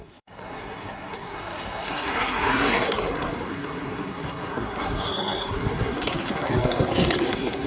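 Street traffic: a car passes on the road, its noise swelling to a peak about two and a half seconds in, followed by steady road noise.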